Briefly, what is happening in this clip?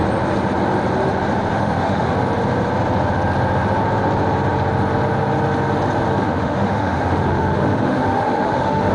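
A 2002 Neoplan AN-460 articulated bus under way, its Detroit Diesel Series 60 inline-six diesel and Allison B500R automatic transmission running loudly and steadily.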